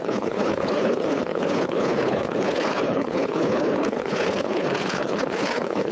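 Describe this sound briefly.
Fireworks display: a continuous barrage of aerial shells bursting, a dense run of rapid bangs and crackling with no gaps.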